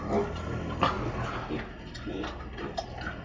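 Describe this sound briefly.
A sow eating from a concrete trough: irregular short chomping and snuffling sounds as she feeds.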